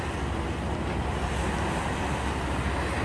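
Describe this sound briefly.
Heavy diesel earthmoving machinery running steadily: a Cat 352F hydraulic excavator's engine at work loading a dump truck, a loud, even drone.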